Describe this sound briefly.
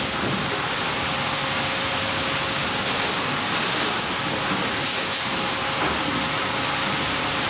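Horizontal band resaw line and its chain and roller infeed conveyors running: a steady, loud machinery din like a hiss, with a steady hum under it and occasional light knocks.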